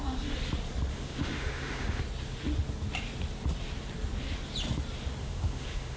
Bastion, Helsinki, Финляндия - 2 sparrows on feeder, a dove and a titmouse
feeder on the bastion wall tea ceremony